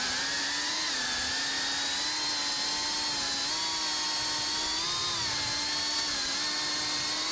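Geprc Cinelog 35 FPV drone's brushless motors and propellers whining at a nearly steady throttle, the pitch wavering slightly, then rising sharply right at the end as the throttle is punched.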